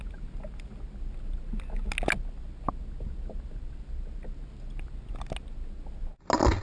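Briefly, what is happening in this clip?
Muffled underwater sound picked up by a submerged camera.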